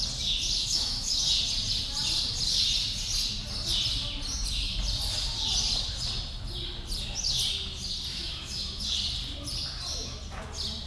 Ħaġar Qim temple, Malta - sparrows under tent
Ħaġar Qim temple, Malta, the place is covered by a big tent, which protects not only the temple against erosion, but also gives shelter to many sparrows.
(SD702, DPA4060)
Il-Qrendi, Malta, 6 April 2017